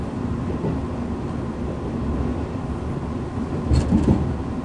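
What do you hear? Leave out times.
Running noise inside a coach of the Hokutosei sleeper express: a steady low rumble of wheels on rail with an occasional sharp click.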